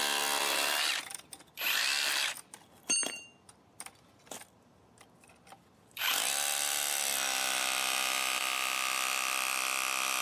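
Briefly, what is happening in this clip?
Avhrit cordless hammer drill in hammer mode, driving a masonry bit into cemented-together bricks to break them apart.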